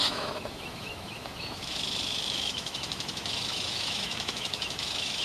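A sharp knock right at the start. About one and a half seconds in, a garden water sprinkler comes on, triggered by a motion detector through a salvaged washing-machine solenoid valve, and runs as a steady high spray hiss with fast fine ticking.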